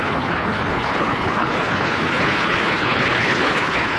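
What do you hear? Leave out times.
Steady rushing noise of wind and distant city traffic, even and unbroken.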